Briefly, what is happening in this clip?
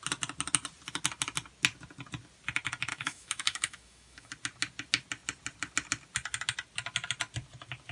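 Typing on a custom mechanical keyboard with a carbon steel case and vintage black switches.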